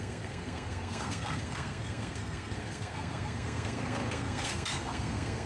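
Street ambience: a steady low rumble of traffic, with scattered sharp clicks and clinks.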